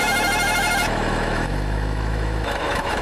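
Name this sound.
soundtrack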